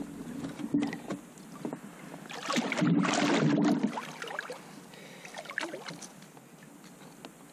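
Handling noise as a largemouth bass is landed in an inflatable boat: a sharp knock about half a second in, then a loud rustling flurry lasting over a second as the fish is taken in hand, followed by faint small clicks.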